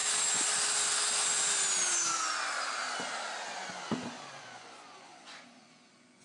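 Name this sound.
router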